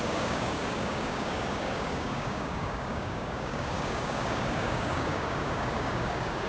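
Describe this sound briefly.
Sea water washing against the shore, with wind on the microphone.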